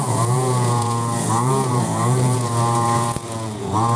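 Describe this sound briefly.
Ogawa 26cc two-stroke brush cutter spinning a trimmer head with 2.2 mm line through thick, long grass, its revs rising and falling as it cuts.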